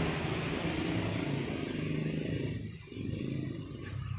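Low rumble of a motorcycle engine running close by on the street. It drops away about three seconds in, then returns more weakly.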